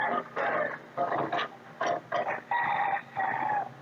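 A string of about seven short animal calls, each well under a second long.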